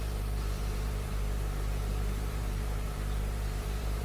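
Steady low hum with an even hiss: room tone during a silent pause, with no change from start to end.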